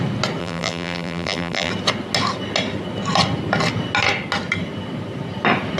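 A spoon tapping and scraping against a plate and bowl as chopped vegetables are pushed off the plate: about a dozen sharp, irregular clicks.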